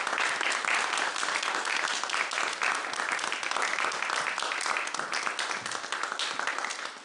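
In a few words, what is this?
applause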